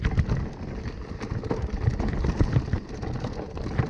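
Mountain bike descending a rocky trail: tyres crunching over loose stones and the bike rattling with many quick small knocks over a steady low rumble.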